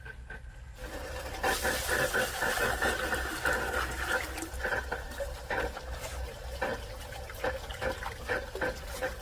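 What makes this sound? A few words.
water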